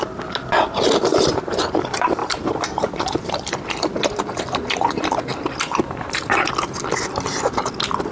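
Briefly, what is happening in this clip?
Close-up mouth sounds of chewing rubbery sea snail meat, with many sharp wet clicks and smacks of the lips and tongue.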